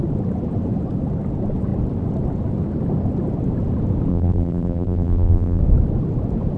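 Steady low underwater rumble of water ambience, swelling slightly about five and a half seconds in.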